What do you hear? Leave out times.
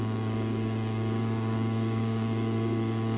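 An 80cc motor bike's engine running under way.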